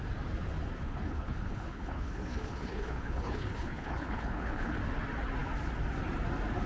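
Road traffic noise on a city street: a steady low rumble of passing cars.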